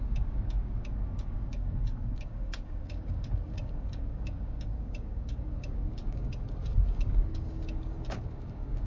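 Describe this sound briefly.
Car cabin noise while driving, a steady low rumble of engine and tyres on a wet road.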